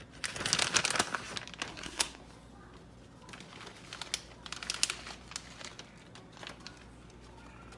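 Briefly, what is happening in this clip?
Plastic bag of shredded cheese crinkling as it is tipped and shaken out over a baking pan.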